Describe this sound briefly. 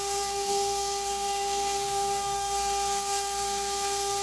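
CNC router spindle running at a steady high-pitched whine while a small end mill cuts through aluminium plate, with a steady hiss underneath.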